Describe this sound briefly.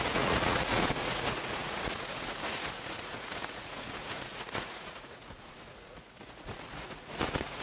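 Wind buffeting the microphone.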